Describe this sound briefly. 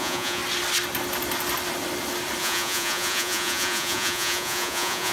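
Metro Vac Master Blaster forced-air dog dryer running, a loud rushing air hiss over a steady motor hum, blasting shedding undercoat out of a Siberian husky's coat. The rush of air wavers and dips briefly a few times.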